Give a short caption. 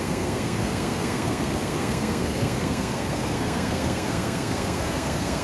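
Fast mountain stream rushing through whitewater rapids over boulders: a steady, unbroken noise of churning water.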